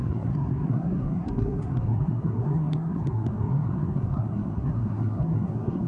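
Steady cabin noise of an Airbus A330-300 in flight, heard inside the cabin: an even, loud, low rumble of the engines and the airflow over the fuselage.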